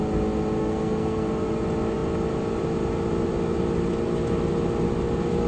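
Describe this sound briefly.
Mercedes-AMG GT R's 4.0-litre twin-turbo V8 heard from inside the cabin, accelerating hard through the gears: the engine note climbs.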